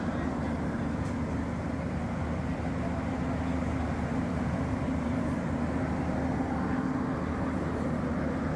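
Montreal Metro AZUR train running at steady speed, heard from inside the car: a loud, even rumble of its rubber tyres on the track, with a steady low hum from the drive.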